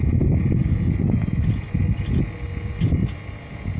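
Wind buffeting the microphone outdoors: a low, gusty rumble that fades away near the end.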